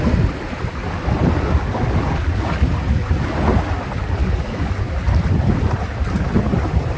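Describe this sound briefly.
Water rushing and splashing along the hulls of a Windrider 17 trimaran sailing fast through choppy waves, with wind buffeting the microphone as a low rumble.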